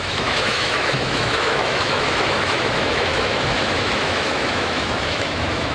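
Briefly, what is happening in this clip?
A concrete-framed factory tower collapsing under demolition: a long crashing rumble of falling concrete and steel.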